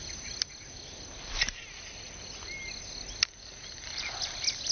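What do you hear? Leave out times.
Tropical riverside ambience: a steady high insect drone runs throughout, with birds calling in short rapid chirping trills again and again, over a low rumbling background.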